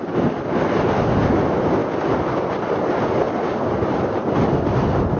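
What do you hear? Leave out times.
Rolling, rumbling roar of an Airbus A350-900's Rolls-Royce Trent XWB jet engines as the airliner arrives, with some wind buffeting the microphone.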